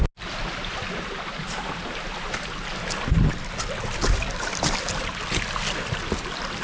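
Small rocky creek trickling over stones, with a hiker's footsteps scuffing and knocking on boulders and dry leaves, one heavier step about three seconds in. A brief burst of wind rumble on the microphone at the very start cuts off suddenly.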